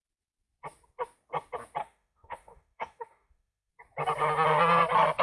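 Domestic geese honking: a run of short honks, then a loud, drawn-out call lasting about a second and a half near the end.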